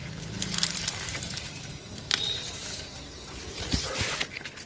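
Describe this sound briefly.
Dry rustling and crackling of corn leaves and husks as baby corn ears are snapped off the stalk.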